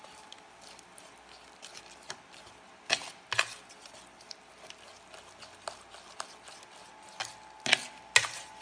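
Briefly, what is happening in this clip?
A metal fork stirring and beating thick egg-and-flour batter in a ceramic bowl: wet sloshing with irregular clinks of metal against the bowl. A faint steady hum runs underneath.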